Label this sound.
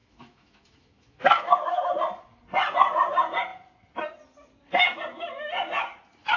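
dog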